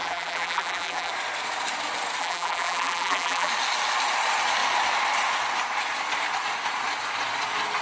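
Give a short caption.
Marx O-27 tinplate streamlined toy train running on three-rail track: a steady clattering whir of the locomotive's geared motor and its wheels on the tin rails.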